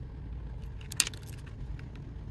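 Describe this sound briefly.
Small plastic pieces of a 3D crystal jigsaw puzzle clicking and snapping together as they are pressed on by hand.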